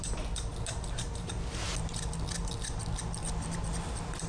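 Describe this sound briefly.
Barber's steel scissors snipping hair in quick runs of crisp snips, with brief pauses between the runs, cutting scissor-over-comb close to the ear.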